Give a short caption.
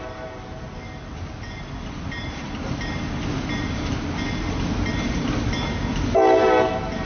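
Freight locomotive's multi-chime air horn sounding at a grade crossing.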